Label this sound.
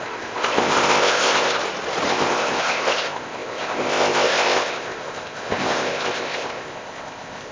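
waves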